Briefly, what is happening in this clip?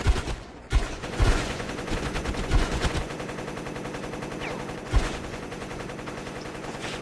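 Machine-gun fire in long, very rapid bursts, the sound of a German MG42, with shorter bursts and single shots in between.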